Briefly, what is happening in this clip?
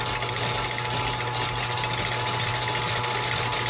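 Uncased Chamberlain Electrolift G5446 garage door opener running: its electric motor drives the large pulley through a V-belt, giving a steady low hum with an even mechanical whir.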